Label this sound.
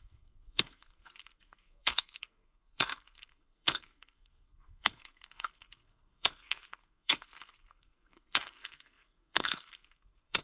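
pickaxe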